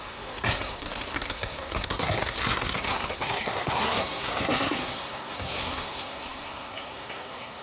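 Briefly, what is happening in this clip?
Birds chirping over a steady background hiss.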